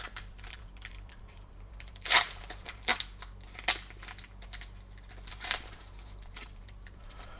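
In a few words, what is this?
foil wrapper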